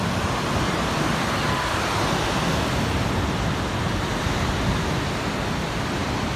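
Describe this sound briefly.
Surf breaking on a sandy beach: a steady, even wash of noise, with a few faint clicks.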